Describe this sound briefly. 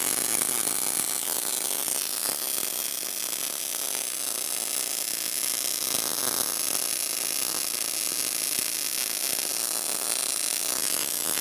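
MIG welding arc burning steadily with a dense crackle as a mechanized carriage drives the torch along a steel plate, laying a push-technique bead at a normal torch angle.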